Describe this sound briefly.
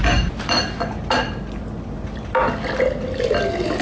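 Green vegetable juice poured from a glass mixing bowl into a small glass jar, trickling and dripping, with a few clinks and knocks of glass against glass.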